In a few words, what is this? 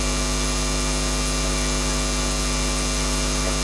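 mains hum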